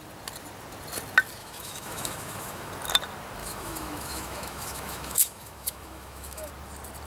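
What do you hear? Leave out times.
Dry wooden kindling sticks clicking and knocking against each other and against a split spruce log as they are dropped and slotted into the gaps between its quarters.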